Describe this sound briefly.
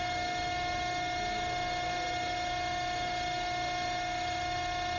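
Steady whine and hum of a tensile test rig's hydraulic power unit, holding one unchanging pitch while it loads a galvanized steel strand assembly toward failure.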